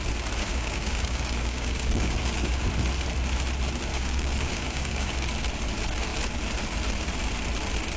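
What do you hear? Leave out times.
Heavy rain beating down steadily on a vehicle, with a constant low rumble underneath.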